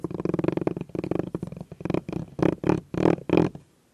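Spiky massage ball rolled and rubbed by hand close to the microphone: its bumps make a dense, rapid rattle of fine clicks, with several louder surges in the second half before it stops just before the end.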